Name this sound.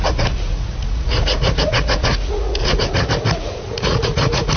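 file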